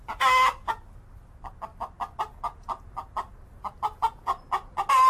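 Hen clucking: a loud drawn-out call about half a second in, then a run of quick short clucks, about five a second, and another loud call near the end.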